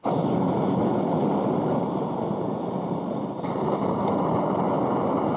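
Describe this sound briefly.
A butane lighter heated inside a burning drinks can gives way and vents its gas as a jet of flame.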